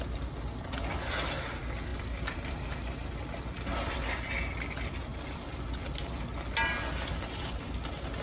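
Tomato braising sauce bubbling in a large wok as seared short ribs are set into it with tongs. A few light clicks of the tongs, the sharpest about six and a half seconds in.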